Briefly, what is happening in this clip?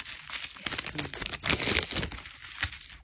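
Clear plastic packaging bag crinkling and crackling as it is handled and pulled open.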